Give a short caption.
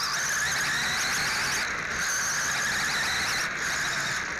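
Onboard sound of a radio-controlled late model race car lapping a dirt oval: a continuous high motor and gear whine whose pitch dips and climbs again several times as the throttle comes off and back on.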